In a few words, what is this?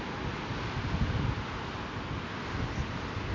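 wind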